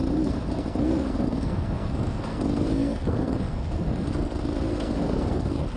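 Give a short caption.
Dirt bike engine revving up and down over and over as it is ridden over rough trail, heard close from the rider's helmet.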